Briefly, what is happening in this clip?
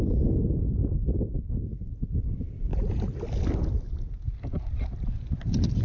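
Strong wind on the microphone over water lapping against a plastic fishing kayak.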